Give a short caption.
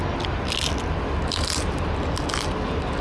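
Someone biting and chewing crisp fried food with the mouth close to the microphone: a handful of sharp crunches.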